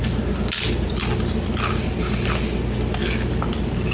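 A Pringles Cheddar Cheese crisp bitten and chewed: one sharp crunch as it is bitten, then a few fainter crunches as it is chewed.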